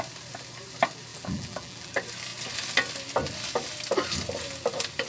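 Sliced ginger sizzling in hot oil in a metal wok, with a wooden spatula stirring it and knocking against the pan in irregular clacks.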